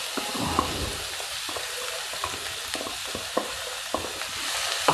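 Finely chopped onions sizzling in hot oil in a pan on high flame, a steady hiss. Light taps and scrapes come through it as a wooden spatula pushes the onions out of the bowl and into the pan.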